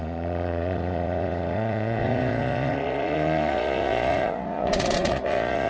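Hyundai Avante N (Elantra N) 2.0-litre turbo four-cylinder with dual-clutch gearbox accelerating hard, its tuned exhaust note rising steadily in pitch. About five seconds in, an upshift brings a sharp burst of exhaust crackle and the pitch drops and climbs again, with another short crackle near the end.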